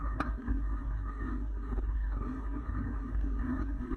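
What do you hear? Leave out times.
Wind buffeting the microphone and tyre noise on asphalt from a handlebar-mounted camera on a moving bicycle: a steady, loud rumble with a wavering hum, broken by a few sharp clicks.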